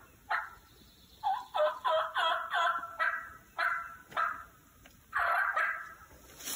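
Turkey yelps: a string of short calls about half a second apart that quicken into a faster run in the middle, then slow again. Near the end there is a short rustle with one sharp click.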